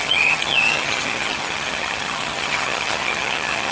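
A bird chirping: a quick run of short, sweeping chirps in the first second, then a few fainter ones later, over a steady hiss of rain.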